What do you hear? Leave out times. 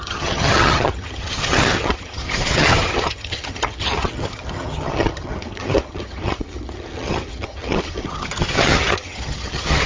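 A person biting and chewing blocks of frozen, coloured shaved ice.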